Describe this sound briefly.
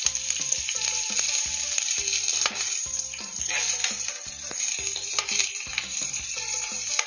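Sliced onions sizzling in hot cooking oil in a nonstick frying pan.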